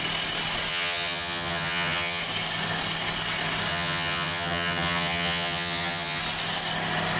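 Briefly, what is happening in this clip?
Wood lathe running with a steady motor hum while a turning tool cuts a spinning wooden hammer handle, giving a loud continuous hiss of shaving.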